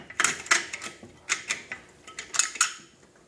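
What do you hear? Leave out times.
Hand-cranked RPD belt loader at work.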